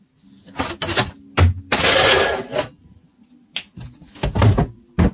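A board being handled and moved: a few sharp knocks, a scraping slide about two seconds in, then a click and two heavier thumps near the end as it is lifted and set against things.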